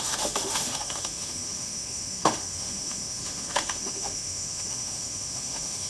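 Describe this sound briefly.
Steady high-pitched chirring of insects, like crickets, throughout. Occasional short clicks and knocks from wooden casing pieces and a battery pack being handled on a workbench.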